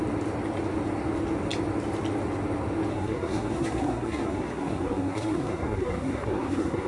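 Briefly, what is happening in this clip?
Steady machine hum, with scattered small clicks and rustles from fried chicken being eaten by hand out of a paper bag.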